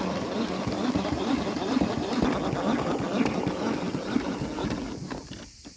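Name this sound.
food chopper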